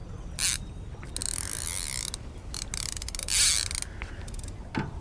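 Round baitcasting fishing reel ratcheting and whirring in two stretches, the first about a second in and a shorter one past the middle, with a quick run of clicks between them.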